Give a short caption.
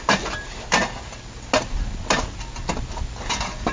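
Ice being chipped and scraped off a frozen heat pump with hand tools: irregular sharp knocks and cracks with scraping between them.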